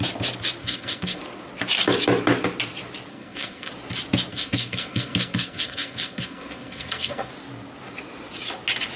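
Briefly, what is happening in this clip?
An ink blending tool dabbed rapidly through a plastic stencil onto paper.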